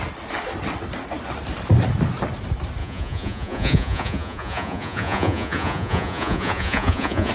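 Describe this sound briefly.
A ridden horse's hooves thudding in a running beat on sandy arena footing as it lopes.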